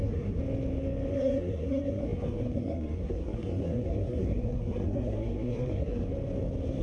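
Heavy wind noise buffeting the microphone of a motorcycle at road speed, over the Suzuki Bandit's inline-four engine running at a steady pitch.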